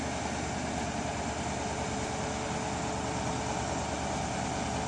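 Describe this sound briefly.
Great Western Railway High Speed Train (InterCity 125) pulling out of the station, its Class 43 power car's MTU diesel engine running steadily under power with a deep drone.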